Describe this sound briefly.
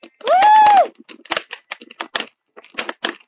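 Rapid, irregular clicking and clinking of ice cubes and a plastic toy figurine knocking against each other and the ceramic ramekin as the toy is pushed into the ice water.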